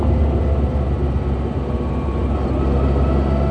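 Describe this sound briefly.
Whining H1R4 gearbox under way, its gear whine rising and falling in pitch with road speed over the steady run of the engine, heard from inside the cab.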